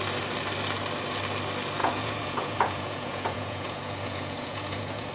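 Freshly baked curd casserole in the multicooker's hot bowl sizzling and crackling faintly as the lid is opened after the baking cycle, with a few light clicks in the middle.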